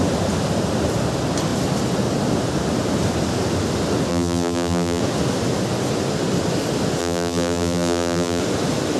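Rocky river rushing over and between boulders: a steady, even noise of white water.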